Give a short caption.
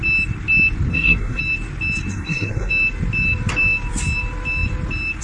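Cat DP150 diesel forklift running under load.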